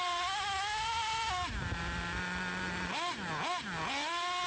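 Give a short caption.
Nitro glow engine of a Traxxas Nitro Stampede RC truck revving hard in repeated throttle bursts, its pitch sweeping up and down and dropping back to a steady idle a few times. It is heard up close from a camera mounted on the truck.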